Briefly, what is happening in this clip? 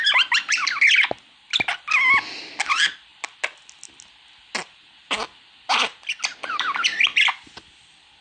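A budgerigar chattering up close: runs of fast warbling chirps mixed with sharp clicks, broken by short pauses.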